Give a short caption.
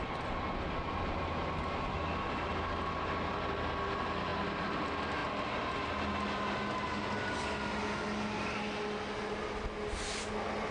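A GB Railfreight Class 66 diesel-electric locomotive passes with its engine running.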